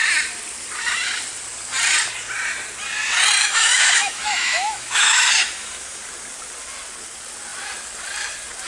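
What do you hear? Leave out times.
Macaws squawking: a series of short, harsh, raspy calls.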